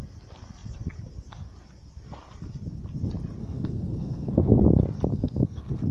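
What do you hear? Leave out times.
Footsteps on a roadside, heard as scattered light clicks.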